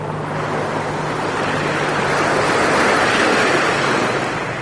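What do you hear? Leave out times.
Small sea waves washing onto a pebble beach.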